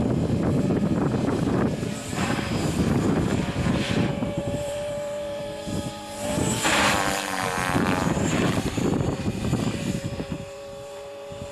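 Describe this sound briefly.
Align T-Rex 500 electric RC helicopter flying overhead.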